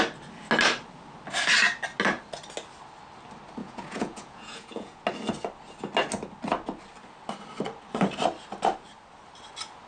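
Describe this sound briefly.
Thin sycamore box panels being handled and dry-fitted together on a table top: irregular light wooden knocks and clacks as the pieces are set down and butted together, with some rubbing between them.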